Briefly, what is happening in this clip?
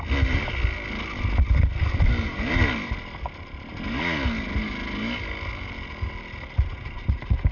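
KTM enduro dirt bike engine revving up and down as it is ridden over rough ground, with frequent knocks and rattles from the bike.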